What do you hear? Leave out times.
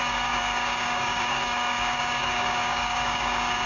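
Ninja Blast cordless portable blender running through one full blend cycle on a smoothie that is already smooth.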